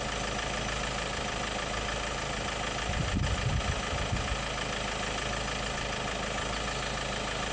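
Vehicle engine idling steadily, with a short cluster of low knocks about three to four and a half seconds in.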